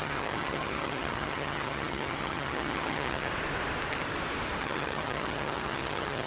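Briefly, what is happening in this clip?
Steady rushing hiss of running water at a trout pond, with a faint, thin, high whine running over it for most of the time.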